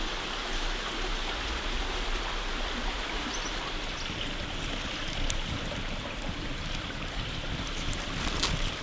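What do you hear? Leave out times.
Forest stream flowing steadily, with a few sharp pops from a wood campfire.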